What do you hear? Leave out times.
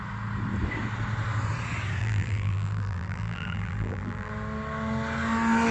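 Classic racing cars driving past at speed on a track, their engines running under power.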